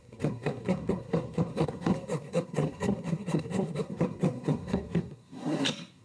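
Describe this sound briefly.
Hand tools working a small piece of wood: irregular sharp knocks and cuts of a steel chisel on the wood.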